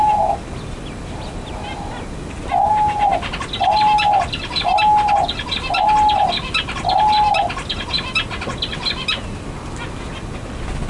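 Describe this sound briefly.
Male Chinese painted quail calling.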